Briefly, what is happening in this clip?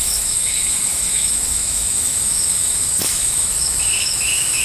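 A steady, high-pitched drone of insects such as crickets.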